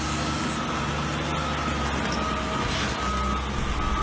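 Volvo wheel loader's diesel engine running steadily, with a high whine held over it.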